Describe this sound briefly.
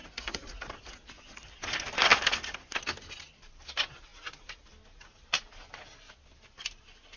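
Hand tools working dry earth and bamboo: irregular knocks, taps and scraping strokes, a few of them louder.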